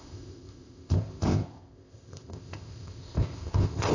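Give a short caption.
Wooden kitchen drawers on ball-bearing glides being pulled open and pushed shut: a series of knocks and thumps.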